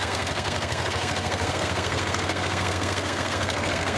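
Tractor-mounted reaper cutting standing crop. The cutter bar gives a fast, steady clatter over the steady hum of the tractor engine.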